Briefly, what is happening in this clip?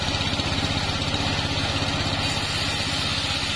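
Engine-driven sawmill running steadily while its blade rips lengthwise through a sengon log, the engine's hum under the hiss of the cut.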